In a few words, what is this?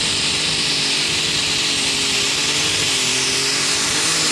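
pulling tractor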